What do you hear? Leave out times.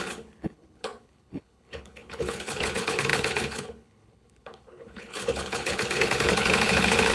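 Sewing machine stitching lace onto blouse fabric in three runs.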